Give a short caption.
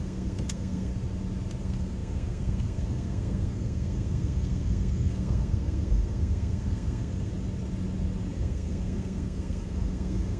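Cabin noise of an Embraer 145 rolling along the runway after landing: a steady low rumble, with the rear-mounted Rolls-Royce AE 3007 turbofans humming at one steady low pitch. A few faint clicks and rattles come through.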